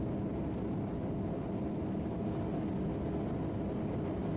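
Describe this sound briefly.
Cabin noise of an Embraer E170 in flight, heard at a window seat by the wing: a loud, steady rush of its CF34 turbofan engines and airflow, with a constant engine hum underneath.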